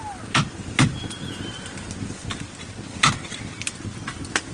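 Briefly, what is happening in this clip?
Wood fire crackling under a cooking pot.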